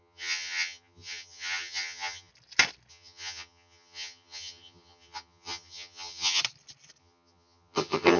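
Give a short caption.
Clear plastic shrink wrap being peeled and torn off a cardboard box, crinkling and crackling in irregular bursts with a few sharp clicks.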